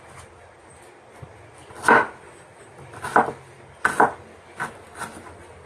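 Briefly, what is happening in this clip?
Kitchen knife chopping a red onion on a wooden cutting board: about seven sharp, irregularly spaced knocks of the blade on the board.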